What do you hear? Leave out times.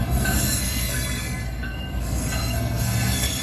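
Union Pacific SD70ACe diesel-electric locomotive's EMD 710 V16 two-stroke engine running hard as the locomotive revs up to pull a train away, with a deep, steady rumble.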